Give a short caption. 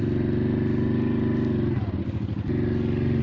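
Honda XL600V Transalp's V-twin engine running under way.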